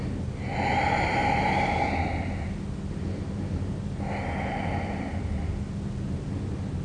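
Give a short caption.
A woman breathing slowly and audibly close to a clip-on microphone while holding a pose.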